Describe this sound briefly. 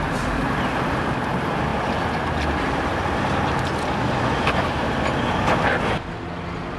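Toyota LandCruiser 200 Series V8 engine working hard up a rock climb in low range with traction control off, with a few sharp knocks.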